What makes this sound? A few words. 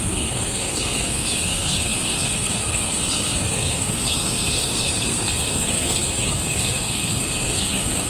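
insect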